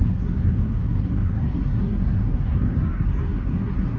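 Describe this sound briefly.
Steady low rumble of road traffic.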